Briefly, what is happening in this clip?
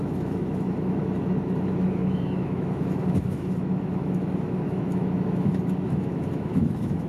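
Medium-size route bus heard from inside the cabin while driving: a steady engine drone with road noise and a few small knocks.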